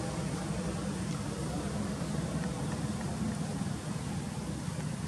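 Steady low background rumble, even and unbroken, with no distinct calls or knocks.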